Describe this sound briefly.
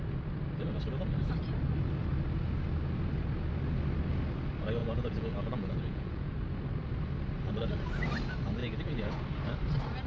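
Steady low rumble of a car's engine and tyres heard from inside the cabin while driving on an open road, with scattered short knocks.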